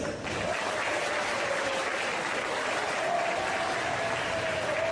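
Audience applauding, a steady sustained clapping that fills in about half a second in.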